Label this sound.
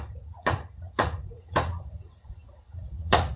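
knife chopping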